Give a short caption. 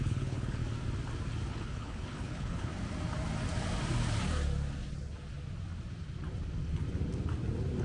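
City road traffic: car and motorcycle engines passing close by, their pitches rising and falling.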